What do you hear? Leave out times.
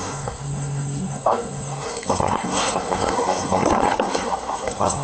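Boston terrier chewing and gnawing an orange rubber squeaky toy: a busy run of short clicks and knocks.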